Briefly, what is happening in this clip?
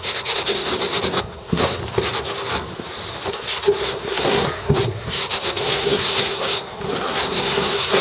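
Paper towel rubbing over an aluminum boat hull, wiping excess sealant off freshly set rivet heads in quick polishing strokes.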